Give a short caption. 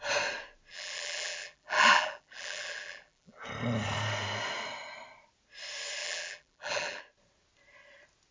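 A woman's aroused gasps and heavy breaths, a string of short sharp intakes and exhales.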